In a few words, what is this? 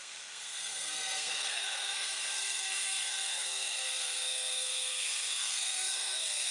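machine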